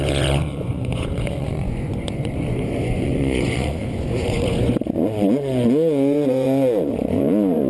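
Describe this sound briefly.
Motocross dirt bike engine heard on board, revving up and down as the rider works the throttle and gears.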